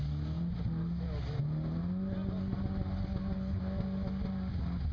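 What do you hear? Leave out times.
Lifted off-road pickup's engine revving under load on a rocky climb.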